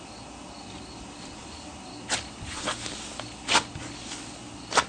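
A coral-pink cloud slime being pressed and poked by hand, giving a few short, sharp pops and crackles in the second half.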